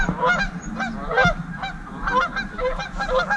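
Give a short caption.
A flock of Canada geese honking, many short calls overlapping in a steady chatter.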